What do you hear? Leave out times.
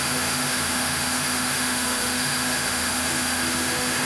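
Hyundai Eon's petrol engine idling steadily, running after its throttle body has been cleaned.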